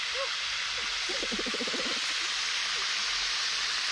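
Spiny lobsters deep-frying in a wide pan of hot oil over a wood fire: a steady, loud sizzle of bubbling oil.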